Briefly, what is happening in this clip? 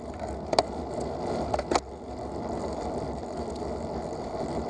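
Road bike rolling, heard from a camera mounted on the bike.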